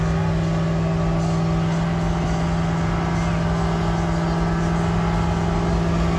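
Pickup truck engine held at steady high revs, one unchanging low drone throughout.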